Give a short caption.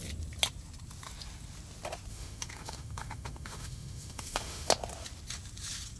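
Handling noise at a small stainless-steel tent stove being lit with dry fuel.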